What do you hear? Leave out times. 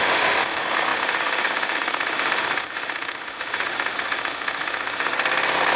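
Ford 1.9-litre four-cylinder engine idling with a knock from the bottom end, its note dipping and changing several times as spark plug wires are pulled one cylinder at a time. The knock changes most with number one cylinder cut out, which points to a rod bearing or piston problem: rod knock.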